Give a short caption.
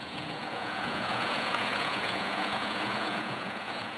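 HO scale model train running on the layout's track.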